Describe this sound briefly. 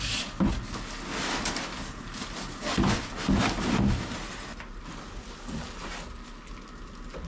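Unpacking a boxed miter saw: the styrofoam packing insert and cardboard box scraping and knocking, with the plastic-wrapped saw being handled.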